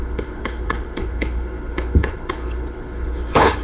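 Trading cards being flipped through in gloved hands: a run of light clicks as cards are slid off the stack, then one louder, sharper click near the end.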